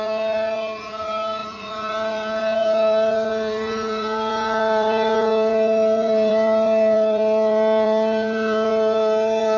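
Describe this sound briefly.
ACA Allertor-125 8/12 outdoor warning siren sounding a steady alert tone: a loud, unwavering chord that swells and fades as the rotating horn sweeps past. The motor is reverse-wired, so the chopper and rotator turn the wrong way.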